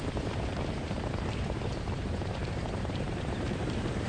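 Steady low rumble of a harness track's mobile starting gate truck driving ahead of the field of pacers toward the start.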